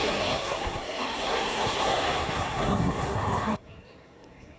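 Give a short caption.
Express train's passenger coaches passing at speed close by: a loud steady rumble and rush of wheels on the rails.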